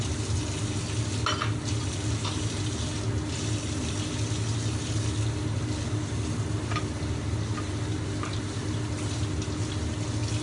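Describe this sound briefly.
Covered stainless-steel wok steaming on a gas burner: water boiling under the lid makes a steady hiss over a low hum.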